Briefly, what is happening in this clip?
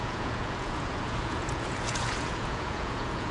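Steady rush of a flowing river with a low rumble of wind on the microphone, and a few faint clicks.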